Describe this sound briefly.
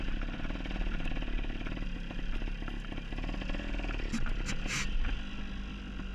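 Dirt bike engine running as the bike is ridden over rocky ground.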